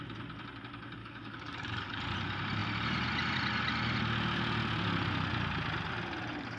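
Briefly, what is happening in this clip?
Tractor diesel engines working under load to drag a tractor out of a mud pit.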